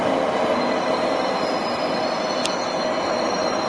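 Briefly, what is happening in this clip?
ICE high-speed train rolling into the platform and braking, its running noise dying away as it slows.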